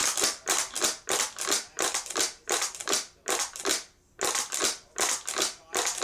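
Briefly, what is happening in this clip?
Quick, heavy breaths in and out of a plastic water bottle held to the mouth.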